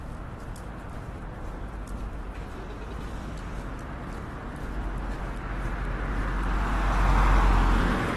Tartu, Estonia - Soundwalk from Purde street to restaurant Aparaat
DPA 4061 microphones attached to the backbag, recorded while walking. Starts from room, going outsides, on streets and entering restaurant, joining others around table.
31 January, 12:00